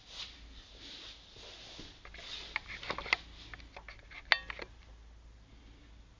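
Cats scuffling around a doorway: scattered light clicks and taps, with one short squeak about four and a half seconds in.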